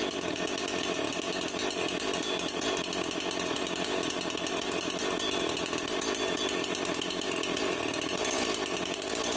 Sound effects > Other mechanisms, engines, machines
Worn-out two-stroke chainsaw starting, idling and free-revving. (LQ VERSION)
An old-ish two-stroke chainsaw starting, free-revving, idling, etc. The sound came out bad in my opinion, i did not realise the muffler was pointing at the microphone and so each combustion caused audio dropouts. I can not re-record the saw as while troubleshooting it after recording the connecting rod gave out. This is the UNPROCESSED, LQ version. There is also a processed version.
chainsaw, engine, idle, motor, rev, saw, start, two-cycle, two-stroke, twostroke